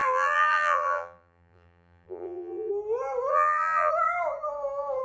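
Husky howling ("singing") on command: one howl trails off about a second in, and after a short pause a second howl starts low, rises and wavers.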